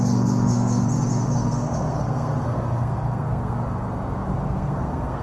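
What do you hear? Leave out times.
Outdoor background.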